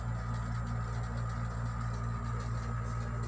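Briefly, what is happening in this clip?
Steady low machine hum with a fainter high-pitched tone above it, unchanging.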